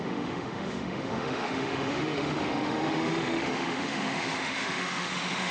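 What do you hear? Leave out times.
Several flat-track racing motorcycles running hard around a dirt oval. Their engines make a continuous overlapping drone whose pitch wanders up and down as the riders accelerate and back off through the turns.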